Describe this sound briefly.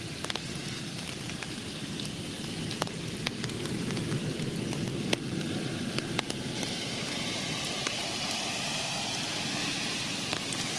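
Rain falling on forest leaves.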